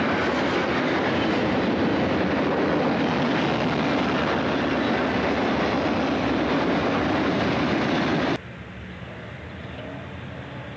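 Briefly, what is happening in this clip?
Freight train rolling past close by: a loud steady rumble of wheels on rail.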